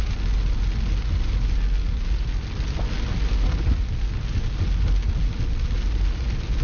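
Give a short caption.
Steady low rumble of a car driving on a rain-soaked road, heard inside the cabin, with an even hiss of tyres on the wet surface and rain on the car.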